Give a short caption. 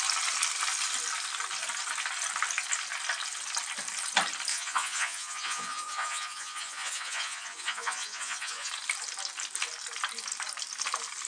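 Breaded chicken pieces deep-frying in a small saucepan of hot oil: a dense sizzle with scattered pops and crackles.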